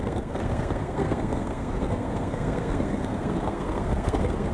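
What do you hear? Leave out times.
Motorcycle on the move: a steady rush of wind over the microphone mixed with engine and road noise.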